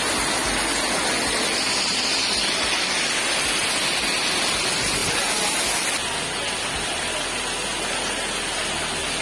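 Heavy monsoon rain pouring onto a flooded street, a steady dense rush of rain on standing water. About six seconds in it changes abruptly to a slightly quieter, duller rush.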